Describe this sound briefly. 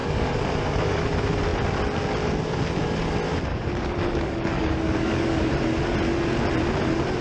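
Dirt late model's 604 crate small-block Chevrolet V8 running hard at racing speed, heard from inside the car. Its pitch rises and falls as the throttle comes off and back on through the corners.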